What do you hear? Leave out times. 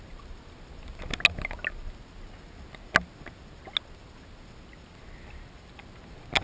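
Underwater sound as heard by a submerged camera: scattered sharp clicks and knocks, some in quick pairs, over a low water rumble.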